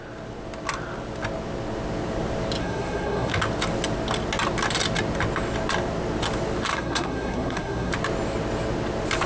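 Light metallic clicks and scrapes from an LGA1155 CPU socket's steel load plate being pressed down over the processor, its front tab being worked under the retention screw. One sharp click at the very start, then irregular clicks through the rest.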